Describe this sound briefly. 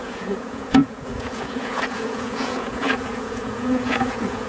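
Honeybees buzzing in a steady, even hum around a freshly installed hive, with many bees in the air after being shaken out of their nuc box.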